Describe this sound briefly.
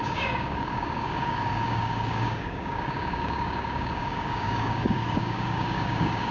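Fire pumper's engine running under a steady high tone.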